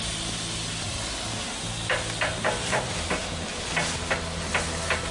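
Miniature live-steam locomotive hissing steam as it is pushed by hand along the track. About two seconds in, a run of about nine light clicks begins, roughly three a second.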